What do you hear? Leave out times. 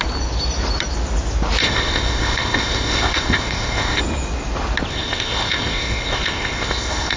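Middle spotted woodpecker pecking at wood.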